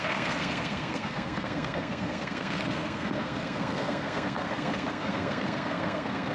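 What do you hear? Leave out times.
A pickup truck driving slowly across a gravel lot, heard from inside the cab.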